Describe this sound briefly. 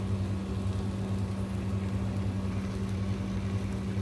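Food frying in a pan, sizzling steadily, with a few light knocks of a utensil against the pan.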